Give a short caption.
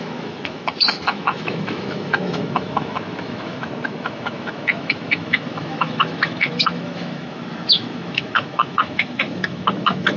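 Lovebirds calling with sharp, high, short chirps.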